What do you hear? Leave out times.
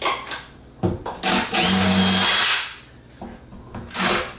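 Cordless drill pre-drilling pilot holes into a birch butcher-block tabletop.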